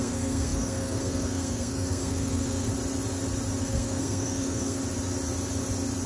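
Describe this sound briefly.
Steady hum with a high hiss from a Walter Surfox 305 electrochemical weld-cleaning unit running while its wand works electrolyte over stainless-steel welds.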